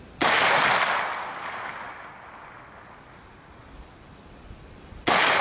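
Two rifle shots from a 9mm AR-9 carbine, about five seconds apart, each with a sharp crack and a long echoing decay.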